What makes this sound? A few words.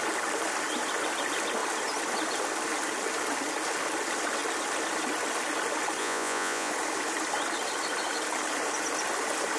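river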